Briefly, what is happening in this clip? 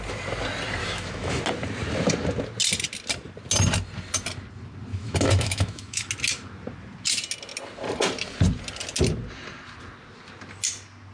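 Scattered metallic clicks and clinks with rustling, from hands and locking pliers working at the gas pedal and its throttle cable under a car's dashboard.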